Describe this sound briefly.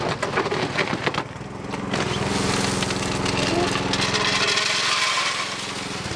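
Tracked mini dumper's small engine running steadily under work, with irregular knocks over it.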